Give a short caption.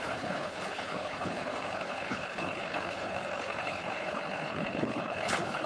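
Farmtrac 6055 tractor's diesel engine running steadily as it pulls a disc harrow through cut banana plant residue.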